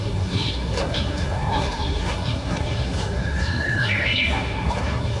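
Japanese bush warbler (uguisu) singing once about three and a half seconds in: a long, steady whistled note that breaks into a quick, higher 'hokekyo' flourish. Other small birds chirp faintly throughout.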